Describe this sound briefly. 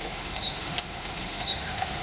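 Water splashing and trickling into a basin as a small model Pelton wheel turns, with a steady hum beneath.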